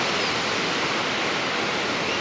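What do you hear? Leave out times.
Steady ocean surf washing continuously against the shore, with no breaks or single splashes standing out.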